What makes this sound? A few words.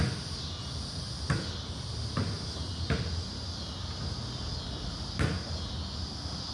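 basketball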